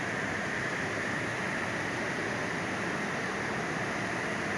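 Steady rush of fast, muddy floodwater tumbling through a rocky river below a waterfall.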